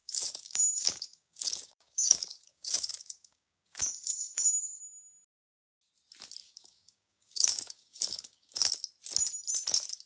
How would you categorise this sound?
Sound effects > Human sounds and actions